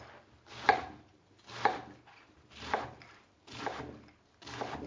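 Kitchen knife chopping a quartered Napa cabbage on a wooden cutting board, one cut about every second, six cuts in all.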